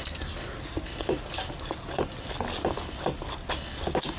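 Eating sounds: chewing with mouth smacks and fingers working rice on steel plates, an irregular scatter of short, soft clicks.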